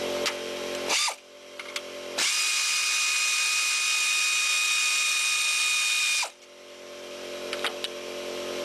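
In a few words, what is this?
power ratchet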